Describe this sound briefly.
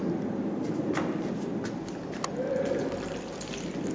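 Liquid from a plastic jar of fermented melon mixture being poured and trickling.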